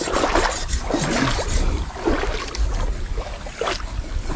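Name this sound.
water splashing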